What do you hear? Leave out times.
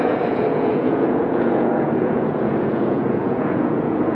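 Race-truck V8 engines lapping a road course, their pitch rising and falling in overlapping curves as they rev up on the straights, shift and slow for corners.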